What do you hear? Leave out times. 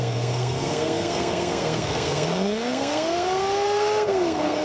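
Demolition derby car's engine blaring through open exhaust stacks, revving up and falling back again and again.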